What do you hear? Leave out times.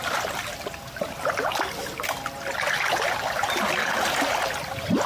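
Creek water sloshing and trickling around people wading in it.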